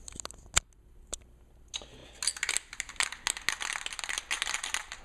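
Clear-coat spray can being readied for spraying: one sharp click about a second in, then from about two seconds in a dense run of rapid, irregular clicking and crackling.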